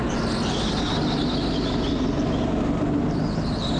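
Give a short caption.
Racing kart engine running under the driver, rising and falling in pitch as the throttle is opened and lifted through the corners.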